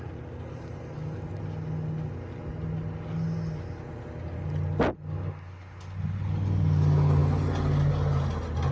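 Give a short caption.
Crane engine running under load as it hoists a flagpole upright.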